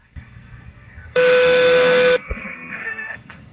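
A loud, steady buzzing tone that lasts about a second, starting a little before the middle and cutting off suddenly, over low background noise.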